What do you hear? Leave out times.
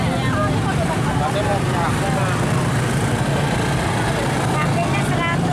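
Steady low rumble of road traffic or a running vehicle engine, even in level throughout, with faint voices talking over it.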